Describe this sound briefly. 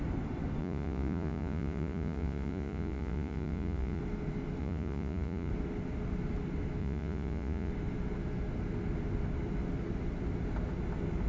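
Cabin noise of a Boeing 737-800 taxiing: the steady rumble and low hum of its CFM56-7B engines at low thrust.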